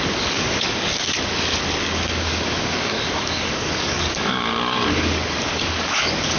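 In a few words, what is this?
goat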